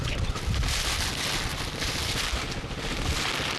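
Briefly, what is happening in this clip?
Wind buffeting the microphone in an uneven low rumble, with brief hissy gusts and soft rustling and scuffing as the camera moves along.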